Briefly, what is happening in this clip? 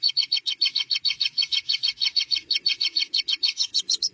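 Kingfisher nestlings' begging calls.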